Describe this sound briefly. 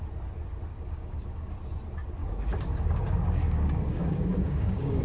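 Bristol LS coach's underfloor diesel engine heard from inside the saloon, running steadily with a low drone.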